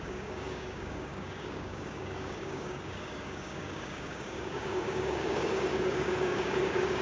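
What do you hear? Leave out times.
Heavy diesel engines of a Scania tipper truck and an asphalt paver running steadily, with a steady mid-pitched hum over the engine noise.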